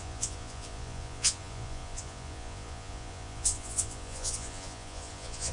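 A tiny surface-mount micro-USB connector being handled on a metal work platform: about eight small, sharp clicks and taps, scattered and irregular.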